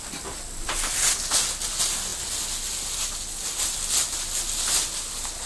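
Yorkshire terrier mother tending her newborn puppies on a disposable puppy pad: a run of soft, irregular rustles and clicks, several a second, starting about half a second in.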